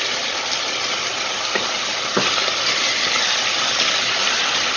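Chicken pieces sizzling in hot oil in a nonstick wok. About two and a half seconds in, a wooden spatula knocks against the pan and starts turning the pieces, and the sizzle gets slightly louder.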